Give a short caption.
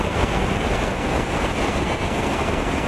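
Whitewater of a mountain creek rushing and cascading over boulders: a loud, steady, unbroken rush.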